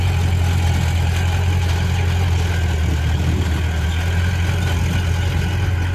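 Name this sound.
bulldozer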